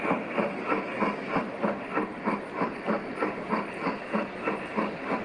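G-scale model steam locomotive's onboard sound system chuffing steadily as the train runs, about three hissing chuffs a second.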